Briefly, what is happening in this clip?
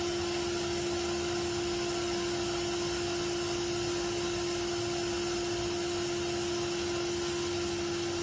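Ingersoll Rand R37ne Nirvana VSD oil-injected rotary screw air compressor running loaded: a steady whir with a strong steady hum.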